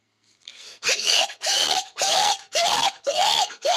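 A person screaming in a run of about six short, loud, strained bursts, each rising then falling in pitch, starting about a second in.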